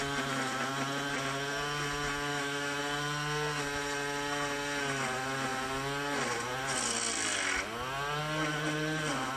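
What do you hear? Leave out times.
A small engine running steadily.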